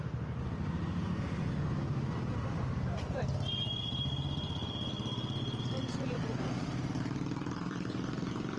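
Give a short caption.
Steady low rumble of a motor vehicle's engine running.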